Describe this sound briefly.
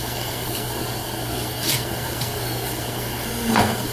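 Handling noise as lace is knotted onto a painted wooden door hanger.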